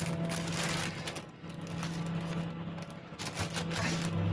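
Light rustles and knocks from handling food on a plastic sheet, over a steady low hum. A much louder low hum sets in near the end.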